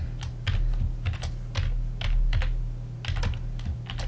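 Typing on a computer keyboard: an uneven run of key clicks as a word is typed, over a faint low hum.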